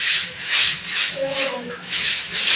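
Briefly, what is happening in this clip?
Short hand broom sweeping concrete stairs.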